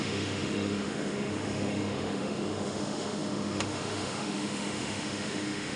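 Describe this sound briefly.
Radio-controlled model autogyro in flight: the high whine of its motor and propeller shifts in pitch with the throttle over a steady low engine drone.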